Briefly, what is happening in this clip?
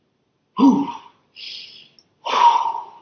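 A person breathing hard.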